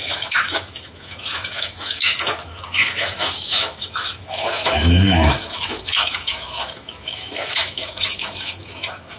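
A person chewing and biting a large piece of cooked meat and skin off the bone, with wet mouth smacks and scattered sharp crunches. About five seconds in there is a short hummed voice sound.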